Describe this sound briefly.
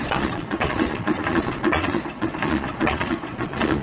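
Antique stationary gas engines, a 6 hp Galloway hit-and-miss engine and a Fairbanks Morse, running.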